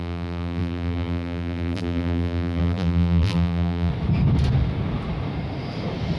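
Inside a moving passenger train: a steady low rumble of the wheels rolling on the track, with a few sharp clicks from the wheels on the rails, the loudest about four and a half seconds in.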